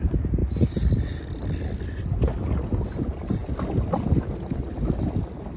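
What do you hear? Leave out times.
Wind buffeting the microphone over water lapping against a small boat's hull, an uneven low rumble that swells and dips.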